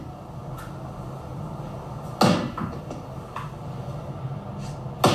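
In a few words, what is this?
door knock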